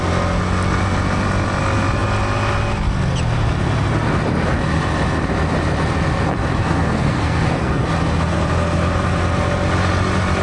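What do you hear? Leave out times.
Yamaha XSR155's single-cylinder engine through its stock exhaust, heard from the rider's seat while riding.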